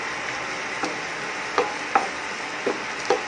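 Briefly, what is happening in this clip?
Wooden spatula knocking and scraping against a nonstick frying pan while stirring diced onion and carrots.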